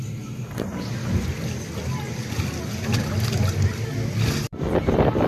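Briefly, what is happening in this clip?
Wind blowing across the microphone over sea water moving around a wooden pier.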